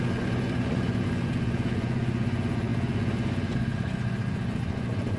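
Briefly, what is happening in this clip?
An engine running steadily at low revs, with an even low hum that continues unbroken.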